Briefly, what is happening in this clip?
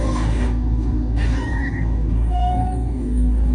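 Volvo EC210DL long-reach excavator working, its diesel engine running with a steady drone. Short, high whining tones that bend in pitch come and go over it.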